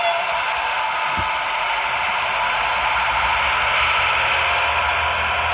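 Low hum of a G-scale model RhB Tm 2/2 shunting tractor running on garden railway track. It sets in about two seconds in and grows as the model approaches, over a steady hiss of background noise, with a single knock just before it begins.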